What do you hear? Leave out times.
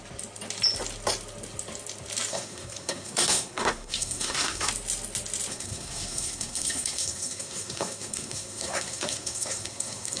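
Sausage frying in oil in a pan.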